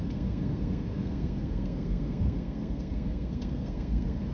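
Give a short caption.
Cabin noise of an Airbus A320 taxiing: a steady low rumble from the jet engines at idle and the airframe rolling along the taxiway, with a couple of faint steady whining tones above it.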